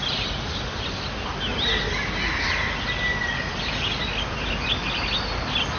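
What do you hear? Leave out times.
Small birds chirping with short, high calls throughout, over a steady low background hum.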